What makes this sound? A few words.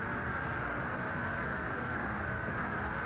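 rushing water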